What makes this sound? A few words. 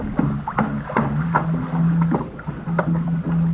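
water splashing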